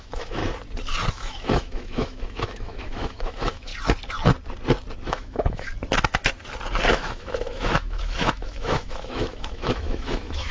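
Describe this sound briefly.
Close-miked biting and chewing of refrozen foam ice: a dense, rapid run of crunches and crackles.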